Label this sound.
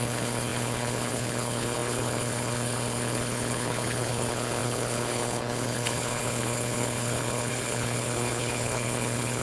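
hum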